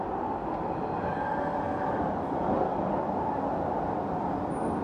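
Interior noise of a London Underground 1996-stock Jubilee line train running through the tunnel: a steady rumble with a faint whine over it.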